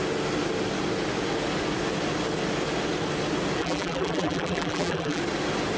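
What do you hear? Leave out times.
PP/PET strapping extrusion line running: a steady machine hum and rushing noise, with a few constant low tones that do not change.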